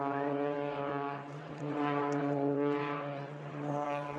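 The propeller engine of an Extra 300 aerobatic plane running at steady high power in a dive, a loud, steady droning tone. The drone dips in loudness twice, briefly.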